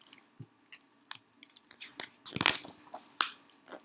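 Paper pages of a picture book being turned and handled: a string of short crinkles and clicks, loudest about two and a half seconds in.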